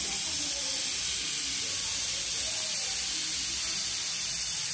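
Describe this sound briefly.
Pressure cooker on a wood-fired stove hissing steadily as steam escapes from its valve, a sign that it is up to pressure.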